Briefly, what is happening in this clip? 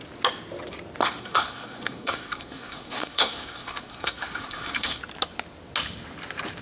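Hatchet chopping along a thin sapling pole, knocking off its branches.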